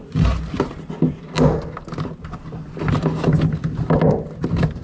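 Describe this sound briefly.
Irregular clicks, knocks and scraping as hands work the plastic mounting peg at the top of an LG front-loading washer's shock absorber, under the tub.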